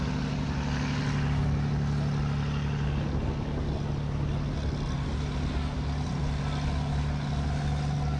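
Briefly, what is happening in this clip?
Boat engine running with a steady low drone, under a haze of wind and water noise.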